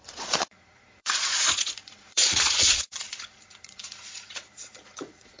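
Foil candy-bar wrapper crinkling and tearing, with a louder burst of rustling about two seconds in, then only faint small clicks.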